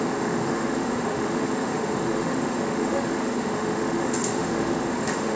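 A steady mechanical hum, like a fan running, with a quick double click about four seconds in and another single click a second later.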